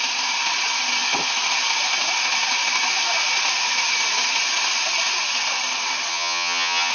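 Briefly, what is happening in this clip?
Large vertical band saw running steadily, its blade and motor making a continuous whirring hum, with a few faint knocks from wood being handled.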